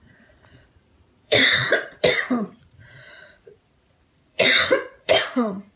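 Small dog coughing: two coughs in quick succession, then two more about three seconds later.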